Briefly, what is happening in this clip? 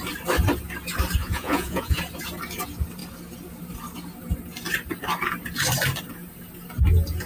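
Kitchen clatter: a pan and utensils clinking and knocking in scattered, irregular clicks.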